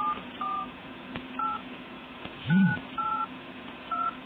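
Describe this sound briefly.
Smartphone dialer keypad tones.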